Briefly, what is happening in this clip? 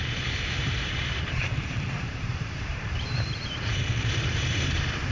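Wind rushing and buffeting over the camera microphone during flight under an open parachute canopy.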